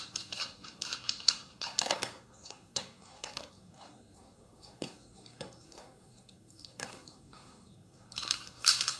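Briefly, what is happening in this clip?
A dog crunching dry kibble from a bowl, in bursts of rapid chewing with single crunches and clicks between.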